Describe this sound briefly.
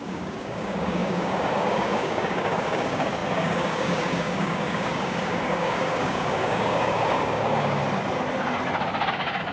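BR Standard Class 7 Pacific steam locomotive 70000 'Britannia' working hard up a gradient with a heavy train.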